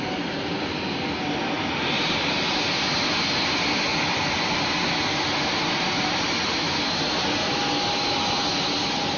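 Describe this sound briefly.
ACM air classifier grinding mill line running loud and steady while grinding cocoa cake to powder: a constant mechanical whir with steady tones under a rush of air.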